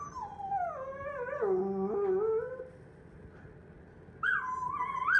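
Coyote howling: a long howl that slides down in pitch with a wavering tremble, then after a short pause a second, shorter call near the end.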